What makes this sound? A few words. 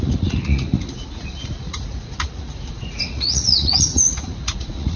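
bird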